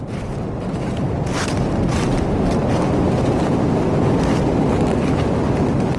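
Footsteps crunching through dry leaf litter over a steady rushing noise that builds over the first couple of seconds and then holds.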